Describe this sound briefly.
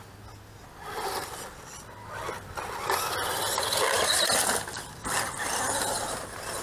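RC monster truck tearing around in loose dirt: tires scraping and spitting dirt in irregular bursts as it accelerates, turns and slides, with sharp knocks from bumps and landings.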